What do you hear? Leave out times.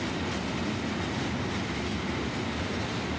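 A long freight train of covered wagons rolling steadily past at close range, its wheels clattering over the rail joints.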